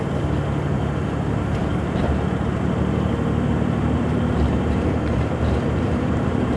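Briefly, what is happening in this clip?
Inside a moving road vehicle: steady road and engine noise.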